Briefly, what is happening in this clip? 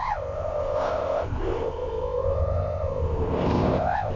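FPV freestyle quadcopter's brushless motors and propellers whining, the pitch rising and falling with the throttle.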